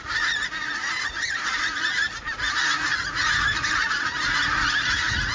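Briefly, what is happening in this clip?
A large flock of pink-footed geese calling in flight overhead.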